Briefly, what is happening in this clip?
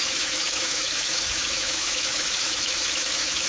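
Small stream spilling over a low weir in a thin sheet and splashing steadily into the pool below.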